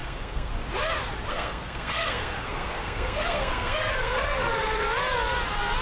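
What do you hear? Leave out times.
Quadcopter's DYS BE1806 brushless motors spinning tri-blade 5045 props on a 4S battery: a whine that rises and falls in pitch with the throttle. It comes in several short punches.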